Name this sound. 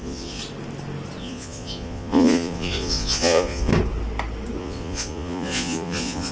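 mixer grinder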